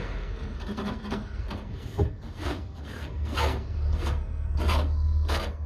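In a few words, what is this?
screen scratching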